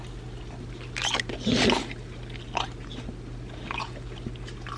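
A dog chewing and snuffling close to the microphone: a few short chewing sounds, the loudest cluster about two seconds in.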